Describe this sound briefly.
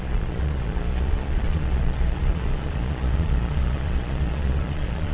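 Steady low engine and road rumble heard from inside a vehicle's cab as it drives slowly.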